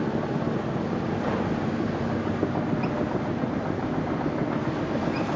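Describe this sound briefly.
Tracked hydraulic excavator travelling over a rough, stony cutting floor: its diesel engine running under a constant clatter of steel track links, with squeaks and knocks.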